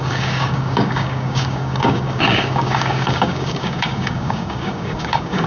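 Scattered sharp clicks and knocks, roughly one a second, of a fuel injection control module (FICM) and its wiring plugs being handled and pressed into place.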